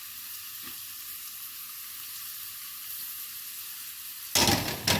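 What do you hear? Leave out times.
Chopped red onion and garlic sizzling faintly in hot oil in a metal wok, a steady hiss.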